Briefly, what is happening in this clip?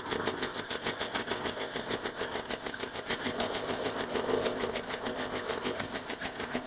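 Homemade model steam traction engine, run by an electric motor rather than steam, belted to a small model thresher with a shaker, running with a fast, even mechanical clatter.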